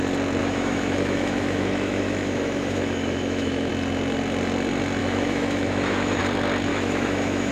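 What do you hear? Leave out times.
Multirotor drone's motors and propellers running steadily close to the microphone: a hum of several close pitches that drift up and down slightly as it flies.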